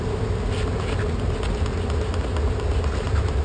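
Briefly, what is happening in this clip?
Honey bees buzzing steadily in a mass around an opened hive; they are agitated and defensive.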